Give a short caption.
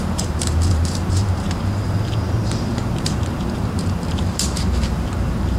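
Pet rabbit gnawing a willow stick of its woven tent: short crisp clicks and crunches of teeth cutting into the wood.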